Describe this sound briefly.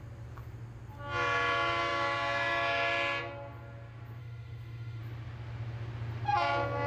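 Norfolk Southern diesel locomotive sounding three long horn blasts.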